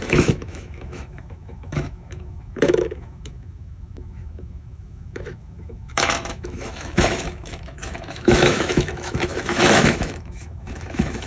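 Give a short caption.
A cardboard Lego set box handled on a wooden table: scattered knocks and taps as it is set down and turned, with short scrapes of hands and cardboard.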